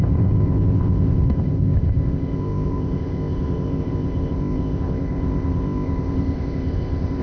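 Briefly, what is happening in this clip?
COMAC C919's CFM LEAP-1C turbofan engines at takeoff thrust, heard from the cabin beside the wing through the takeoff roll, liftoff and climb-out. A loud, steady rumble carries a thin, high, steady whine.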